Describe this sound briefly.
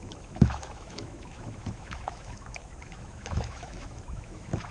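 Kayak paddling on calm water: paddle blades dipping and dripping, with a few sudden loud thumps carried through the plastic hull.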